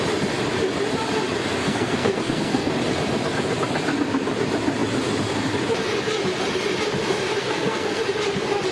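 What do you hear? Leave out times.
Long freight train of coal hopper cars rolling past at speed, a loud, steady rolling noise.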